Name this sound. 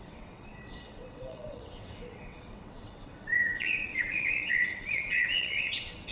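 bird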